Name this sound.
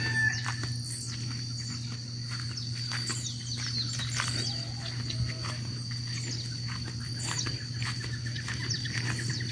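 rooster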